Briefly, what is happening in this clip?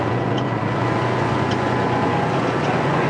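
Steady engine drone of a passenger launch under way, heard from inside its cabin.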